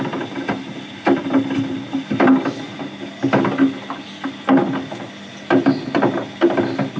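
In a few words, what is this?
washing machine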